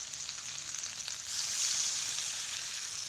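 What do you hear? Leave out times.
Water spinach (kangkung) stems sizzling steadily in hot oil in a wok, stir-fried with a metal spatula that scrapes and clicks against the pan now and then.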